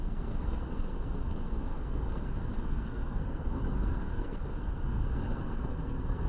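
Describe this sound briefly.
Honda Rebel 1100 DCT's parallel-twin engine accelerating away.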